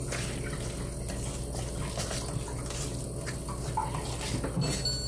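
Small whisk stirring flour batter mix in a stainless steel bowl: faint scratching and light ticking against the steel, over a steady low hum, with a soft thump near the end.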